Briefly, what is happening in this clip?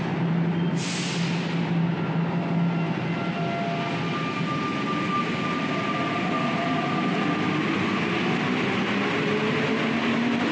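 Santiago Metro NS93 rubber-tyred train departing the platform.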